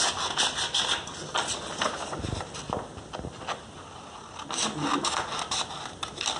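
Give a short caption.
Hand scissors cutting through a sheet of printed paper: many small snips in irregular runs, with the paper rustling and crinkling as it is turned.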